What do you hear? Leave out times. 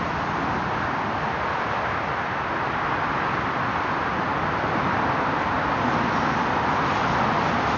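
Steady road traffic noise.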